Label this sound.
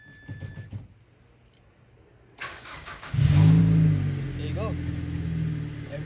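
car engine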